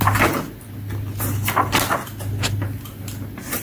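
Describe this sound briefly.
Pages of a thin paper booklet being flipped and handled: soft, scattered rustles and light taps over a low steady hum.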